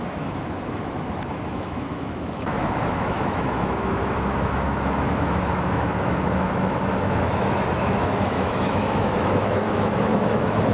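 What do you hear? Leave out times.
A tram running along street track close by, with road traffic noise underneath.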